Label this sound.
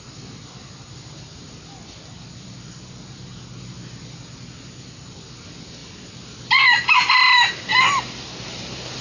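rooster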